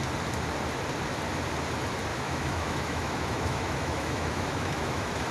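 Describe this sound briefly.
Steady rain falling hard and evenly.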